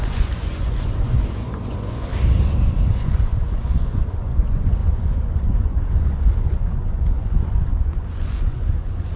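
Wind buffeting the microphone: a low, gusty rumble that gets louder about two and a half seconds in, with a few faint clicks.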